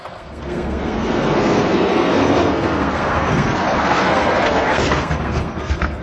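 Die-cast Hot Wheels monster trucks rolling down a plastic track: a steady rumble, with a few sharp clicks near the end.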